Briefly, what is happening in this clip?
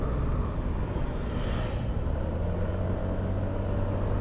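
Motorcycle engine running under way, with wind and road noise over the microphone.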